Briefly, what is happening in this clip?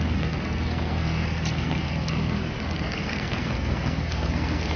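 Steady rain hissing on wet pavement over the low rumble of city traffic and buses.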